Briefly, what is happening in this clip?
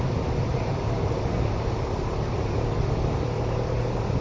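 Motorcycle engine running at a steady pitch while riding through a flooded street, over a constant rush of tyres through water.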